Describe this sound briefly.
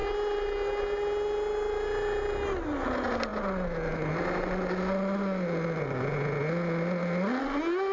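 Nitro engine of an HPI Savage XL radio-controlled monster truck, heard close up from on board, revving up and down under throttle.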